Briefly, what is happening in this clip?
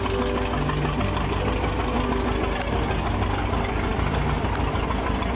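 Vintage Emerson-Brantingham tractor's engine running with a rapid, even firing beat.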